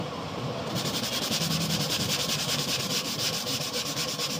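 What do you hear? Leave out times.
Hand sanding of a cylinder head's gasket face with sandpaper on a flat block, a dry rasping rub back and forth over the metal.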